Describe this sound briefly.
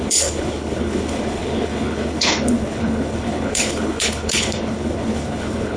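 Hairdressing scissors snipping hair, about seven short crisp snips spaced irregularly.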